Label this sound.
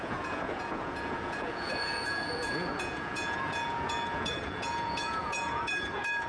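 crossing bell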